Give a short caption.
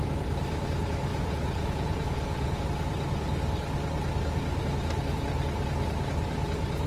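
Heavy diesel engine running, heard in several abrupt cuts.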